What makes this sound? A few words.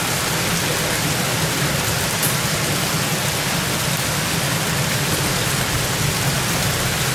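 rain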